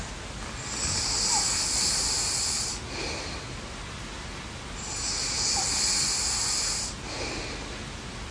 Sleeping with mild snoring
Gentle sleeping sounds, breathing and a mild snore.
bedroom, sleep, sleeping, snore, snoring